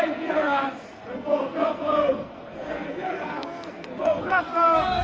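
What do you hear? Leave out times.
Football crowd in a stadium stand chanting and singing in phrases over a steady background murmur, ending in one long shouted call that falls in pitch.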